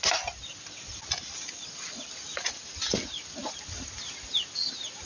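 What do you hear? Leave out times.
Bolo knife blade striking husked mature coconuts as they are split open for copra: a series of sharp, irregular knocks on the hard shells.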